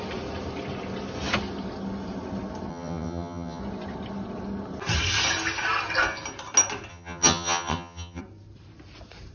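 Water rushing in central-heating pipework over a steady hum. About five seconds in it changes to a louder hiss of water, and several sharp metallic clicks come as a spanner works a chrome radiator lockshield valve that has just had new spindle O-rings fitted.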